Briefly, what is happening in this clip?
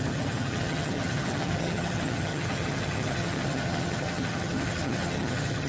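Farm tractor's diesel engine running steadily under way, heard from the driver's seat as a constant low drone.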